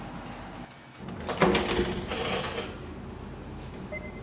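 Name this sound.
door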